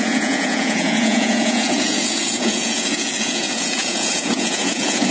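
Logging skidder tractor's engine running steadily close by.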